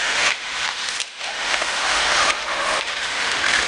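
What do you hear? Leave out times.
Ice hockey skates scraping and carving on the ice, the hiss swelling and fading as players turn and stop, with several sharp clacks of sticks and puck.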